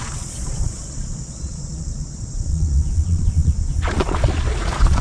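Hooked tarpon splashing and thrashing at the water's surface, with wind rumbling on the microphone. A splash comes at the start, and a louder run of splashes comes from about three and a half seconds in.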